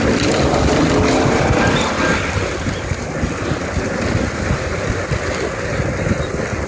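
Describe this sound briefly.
Wind buffeting a phone's microphone as it is carried along, a steady rumbling rush.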